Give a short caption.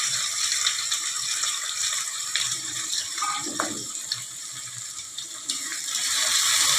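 Sliced onions sizzling in hot oil in an aluminium kadhai, frying toward light brown, with a wooden spatula scraping and knocking against the pan as they are stirred.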